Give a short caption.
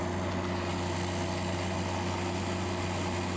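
A wine cooler's newly replaced hermetic refrigeration compressor running, with a steady low hum that does not change. It is running normally after the repair.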